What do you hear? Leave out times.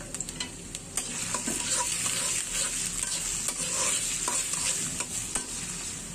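Chopped onion, green chillies and garlic sizzling in hot oil in a metal karahi, with a metal spatula stirring and scraping the pan.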